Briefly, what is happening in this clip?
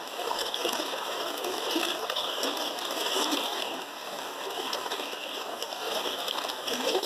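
A shallow mountain creek rushing and burbling over rocks, close by and steady.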